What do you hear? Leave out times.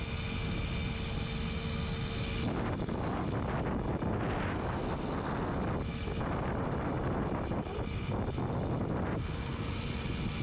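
Babetta 210 moped's small two-stroke single-cylinder engine running at a steady cruising speed, a constant buzzing drone under heavy wind rush on the microphone.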